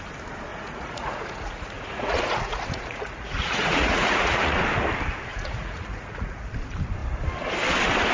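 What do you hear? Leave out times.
Sea waves breaking and washing in.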